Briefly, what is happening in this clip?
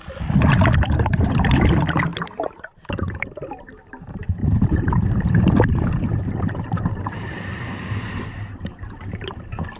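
Scuba diver breathing through a regulator underwater.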